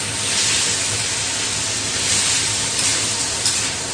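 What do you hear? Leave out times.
Vegetables and shrimp sizzling in a stainless steel wok over a gas flame.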